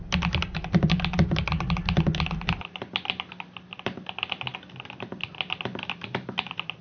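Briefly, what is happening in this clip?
Continuous fast typing on a Fantech Maxfit61 mechanical keyboard in a Tofu60-style acrylic case, fitted with KTT Kang White V3 linear switches lubed with Krytox 205g0: a dense run of keystrokes with the 'marbly pop' sound profile.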